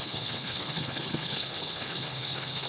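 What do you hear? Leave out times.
Steady high-pitched hiss of an insect chorus in woodland.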